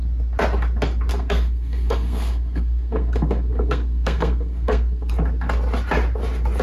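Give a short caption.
Clear plastic toy packaging crinkling and clicking as small doll accessories are worked out of a box by hand.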